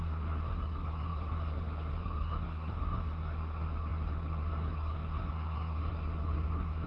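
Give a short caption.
Cessna 150's four-cylinder Continental O-200 engine and propeller running steadily in level flight, heard inside the cabin as a constant low drone with airflow noise over it.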